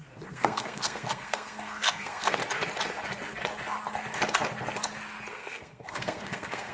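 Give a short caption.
Hand-held immersion blender running in a glass bowl, blending crème anglaise into melted chocolate, with a steady motor hum under the churning of the thick mixture.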